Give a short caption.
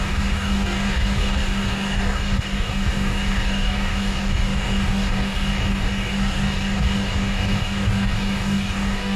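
Twin Suzuki outboard motors running steadily at high speed, a constant engine drone with a faint high whine, over a low rushing noise.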